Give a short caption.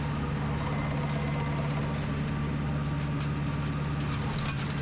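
Small tractor's engine running steadily while its mulcher shreds thick blackberry brambles, with a few sharp cracks of woody canes being broken.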